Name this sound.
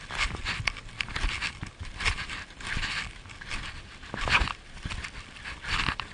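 footsteps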